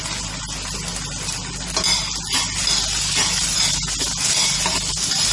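A spatula knocks once against a nonstick frying pan about one and a half seconds in, then stirs and scrapes through simmering moong dal payasam, with a steady low sizzle from the pan.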